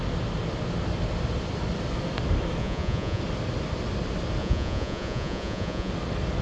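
Steady rumble and rush of an R211A subway car running, heard from inside the car, with one faint click about two seconds in.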